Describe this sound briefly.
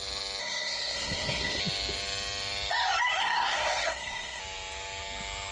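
Corded Wahl Peanut electric clipper buzzing steadily as it shaves a gamecock's face feathers.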